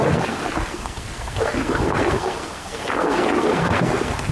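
Water lapping softly and irregularly against the hull of a small fishing boat.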